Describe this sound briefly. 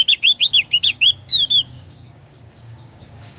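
Javan grey-throated white-eye (opior jawa) singing in full voice.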